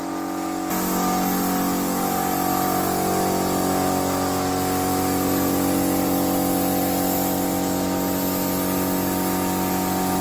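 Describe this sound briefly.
King electric air compressor running with a steady hum, under the hiss of a gravity-feed spray gun spraying a finish.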